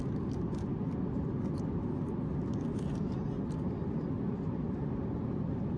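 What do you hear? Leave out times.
Steady low rumble of jet airliner cabin noise in flight.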